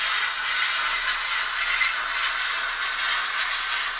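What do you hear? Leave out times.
Sound decoder of a PIKO N-scale BR 82 steam locomotive model playing its simulated curve squeal of wheel flanges grinding on rail, a steady hissing scrape through the model's small speaker as the locomotive runs.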